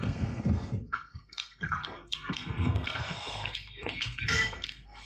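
Close-up eating sounds: wet chewing, lip smacks and the squelch of fingers mixing rice and curry, in short irregular bursts, the loudest a little over four seconds in.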